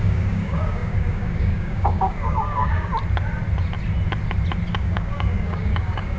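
Chickens clucking briefly, about two seconds in, followed by a quick run of sharp taps as a young Shamo pecks feed from a small bowl. A steady low hum runs underneath.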